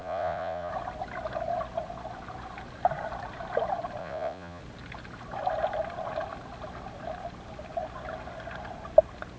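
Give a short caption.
Underwater sound picked up through a submerged camera.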